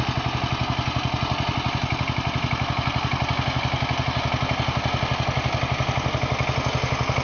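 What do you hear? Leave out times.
Kamco power tiller's single-cylinder diesel engine chugging steadily at an even pace while its rotary tines churn through wet paddy mud.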